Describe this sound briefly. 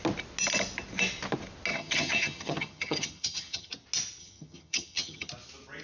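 Ratchet wrench clicking as it is swung back and forth, tightening the 17 mm nuts on the windshield wiper arms.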